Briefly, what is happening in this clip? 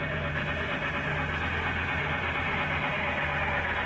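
G-scale garden-railway model steam train running along its track: the locomotive's electric motor and gears humming steadily and the wheels rolling on the rails, growing louder as it approaches.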